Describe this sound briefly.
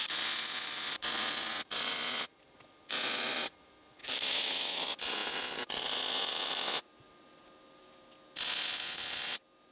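MIG welding arc on steel square tubing: a string of short tack welds.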